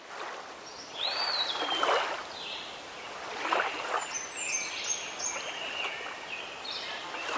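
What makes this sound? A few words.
birds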